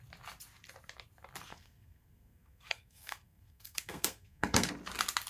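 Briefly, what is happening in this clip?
Foil anti-static parts bags crinkling and rustling as they are handled, in bursts of crackle.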